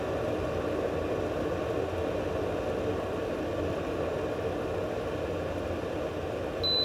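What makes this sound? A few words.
electric kettle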